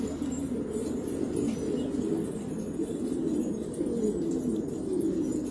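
Domestic pigeons cooing, low coos overlapping without a break.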